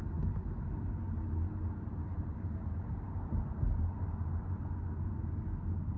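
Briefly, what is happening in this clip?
Steady road noise of a car travelling at highway speed, heard from inside the cabin: a constant low rumble of tyres and engine with a lighter hiss of wind.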